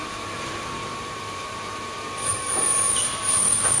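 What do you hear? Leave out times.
Conveyor belts and cut-flower processing machinery running with a steady mechanical hum and a few clicks.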